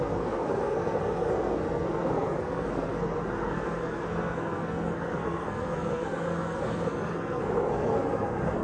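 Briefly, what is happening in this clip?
Donzi ZR powerboat's engines running at a steady pitch under a broad rushing noise.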